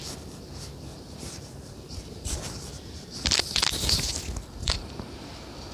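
Crackling and rustling on an ear-worn microphone as her hair and hand brush against it. There are faint rustles, then a cluster of loud crackles about three and a half seconds in and one more sharp crackle near five seconds.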